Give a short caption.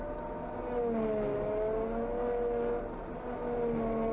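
Claas Jaguar 830 forage harvester running under load while chopping grass, heard from inside its cab. A steady machine drone carries a whine whose pitch wavers, dipping and recovering several times.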